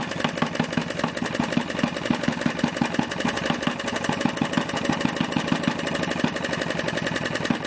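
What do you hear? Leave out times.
16cc Retrol model diesel stationary engine, a single-cylinder compression-ignition engine with mechanical fuel injection, running steadily with a rapid, even firing beat.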